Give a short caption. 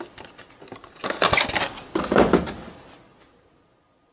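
Packaging being handled: plastic wrap, paper leaflets and a thin cardboard box crinkling and rustling in irregular bursts, with small knocks on the table.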